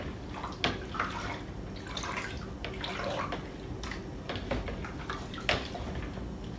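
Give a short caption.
Honey-and-cherry mead must being stirred hard with a spatula in a plastic bucket: irregular sloshing and splashing strokes with a few sharper knocks.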